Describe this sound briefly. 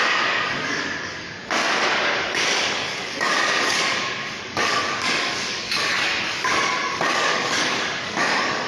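Badminton rackets hitting a shuttlecock in a doubles rally, a series of sharp hits that echo in a large metal-walled shed.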